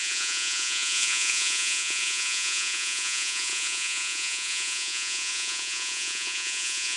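Beef chunks searing in hot fat in an aluminium Afghan kazan pressure cooker pot: a steady sizzle.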